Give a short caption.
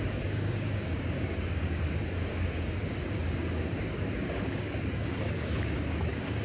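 Steady rush of turbulent water pouring out below a dam.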